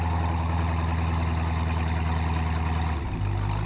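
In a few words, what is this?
boat engine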